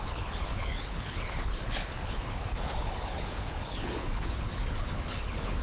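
Outdoor ambience of a steady low wind rumble on the microphone, with small birds chirping now and then and a few faint clicks.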